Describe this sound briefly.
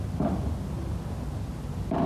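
Padel ball being hit back and forth in a rally: four sharp hits of ball on racket and court at irregular intervals.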